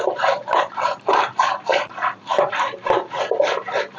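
Hand churning stick (ravi) spun in a stainless steel pot, whipping yogurt and water into frothy buttermilk: a fast, even swishing and sloshing, about four or five strokes a second, with a few sharp ticks where the churner knocks the pot.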